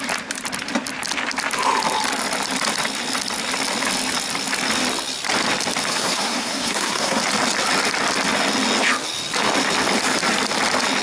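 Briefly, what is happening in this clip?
Mountain bike ridden fast along a dirt forest trail: continuous tyre-rolling and rattling noise over the bumps, with a few brief lulls.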